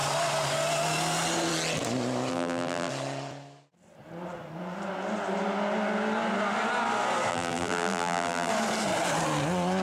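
Rally car engines running hard through corners: first a Mitsubishi Lancer Evolution, then, after the sound cuts out briefly near four seconds, a Peugeot 206 rally car. The engine note shifts in steps as the cars change gear through the bends.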